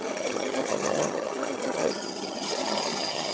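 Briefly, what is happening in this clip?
Drill press running with an end mill cutting into plastic cutting-board material: a steady motor whir over the rough, rattling noise of the cut.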